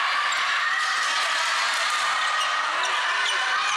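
Steady crowd din in an indoor volleyball hall, with a few short, high squeaks from the court in the second half.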